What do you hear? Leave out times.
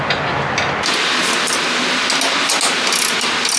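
Hand socket ratchet clicking in quick runs of strokes as bolts are turned into a motorcycle's rear bracket.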